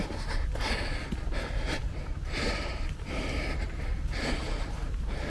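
A hiker breathing hard and fast, climbing a steep hill, in a quick, even rhythm of heavy breaths.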